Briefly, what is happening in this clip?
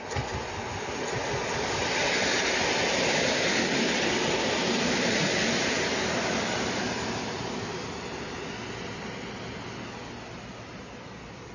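Electric multiple unit passenger train passing close by at speed.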